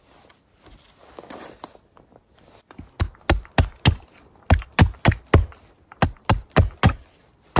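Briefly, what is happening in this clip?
Hatchet striking a wooden stake in quick bursts of sharp blows, chopping it to a point.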